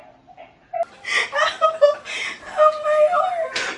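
High-pitched laughter and wordless vocal sounds in short bursts, starting about a second in after a quiet moment.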